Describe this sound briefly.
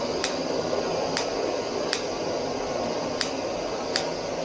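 A lighter sparked again and again at a Jetboil Stash backpacking stove burner.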